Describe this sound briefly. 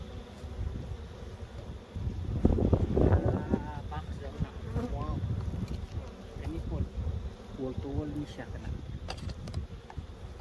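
Honeybees buzzing around open hives, with wind rumbling on the microphone.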